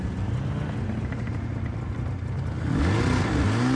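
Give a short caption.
Snowmobile engine running on the move.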